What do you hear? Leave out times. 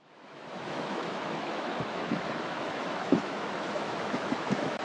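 River rapids rushing steadily over rocks, a constant hiss of flowing water.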